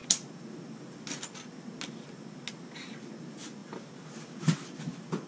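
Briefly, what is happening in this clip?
LEGO bricks being handled: irregular sharp clicks and clatters of small plastic pieces picked from a loose pile, set down on a wooden table and snapped together.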